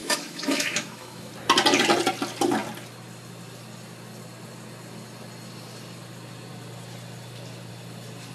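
Kohler Wellworth Class Five toilet flushing: a loud rush and gurgle of water for about three seconds, then a steady, quieter hiss of water as the tank refills.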